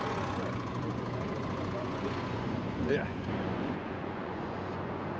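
Steady noise of heavy road traffic, with cars passing on a busy road.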